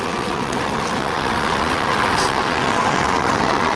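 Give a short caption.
Steady road traffic noise on a city street, with vehicles passing close by and people talking in the background.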